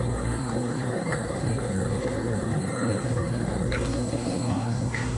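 Steady low hum and hiss of room and equipment noise, with a single faint click about three and a half seconds in.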